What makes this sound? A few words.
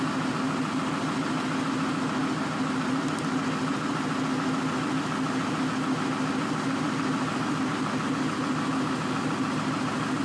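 truck engine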